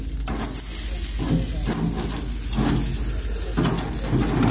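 Lobster and fish sizzling and crackling on a grill, with indistinct voices talking in the background and a steady low rumble underneath.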